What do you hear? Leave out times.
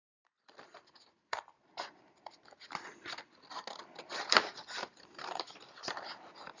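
Scissors cutting through folded white photo card: an irregular series of snips and crisp crunching cuts.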